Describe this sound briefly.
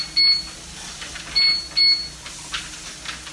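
Horizon treadmill console beeping as its buttons are pressed: four short, high beeps in two pairs.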